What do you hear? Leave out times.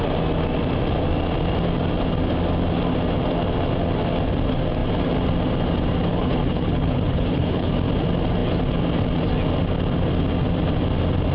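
Single-engine light aircraft's propeller engine running at taxi power, heard from inside the cabin.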